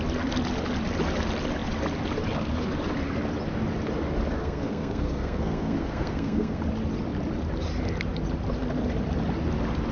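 Steady shoreline ambience: shallow sea water washing and trickling over rocks, under a faint steady low hum, with a few light clicks.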